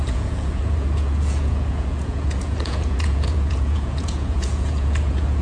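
Chopsticks clicking against a stainless steel bowl and chewing while eating rice and steamed pork ribs: scattered light clicks over a steady low hum.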